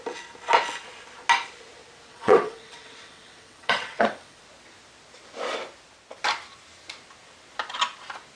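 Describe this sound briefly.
Small hand tools and wooden pieces being picked up and set down on a workbench: scattered clicks, taps and light clatter.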